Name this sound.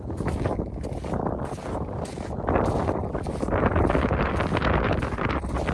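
wind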